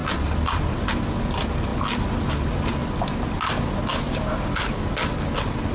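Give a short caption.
Close-up crunching and chewing of raw jengkol: sharp, irregular crisp bites come in clusters, with softer chewing in between.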